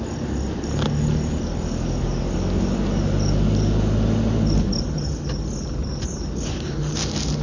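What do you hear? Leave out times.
A vehicle's engine running as it drives along, a steady low hum that shifts a little in pitch, with crickets giving rapid, high, repeated chirps over it.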